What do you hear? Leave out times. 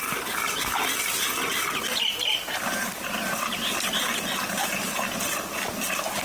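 Farmyard livestock sounds from cattle and calves gathered around a cow being hand-milked, with short animal calls and small knocks scattered throughout.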